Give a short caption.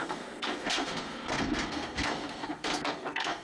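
Camera handling noise.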